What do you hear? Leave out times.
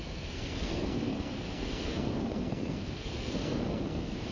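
Loud, steady rush of airflow over a GoPro camera's microphone during wingsuit flight.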